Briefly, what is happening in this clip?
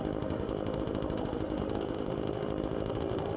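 A string trimmer's small two-stroke engine running steadily at a constant speed.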